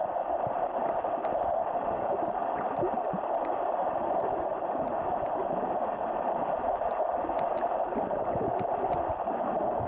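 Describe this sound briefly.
Muffled underwater rushing noise picked up by a camera in a waterproof housing, steady and loud.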